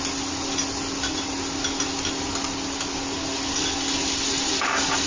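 Grated vegetables sizzling gently in a pan, with a steady low hum and a few light clicks and taps as boiled green peas are tipped in from a bowl.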